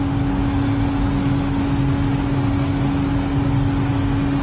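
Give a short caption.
Steady machine hum: one constant low tone held over a low rumble and a faint hiss, with a few faint ticks.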